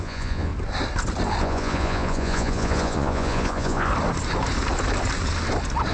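Wind buffeting the microphone of a camera riding on a downhill mountain bike at speed, a steady low rumble, with rapid knocks and rattles as the bike's tyres, suspension and frame hammer over rough, rocky trail.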